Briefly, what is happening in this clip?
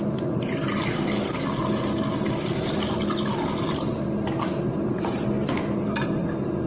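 Liquid poured from a small carton into a glass bowl.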